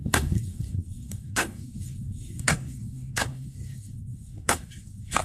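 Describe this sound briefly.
A hoe striking and turning a heap of damp clay and earth being mixed into brick mud.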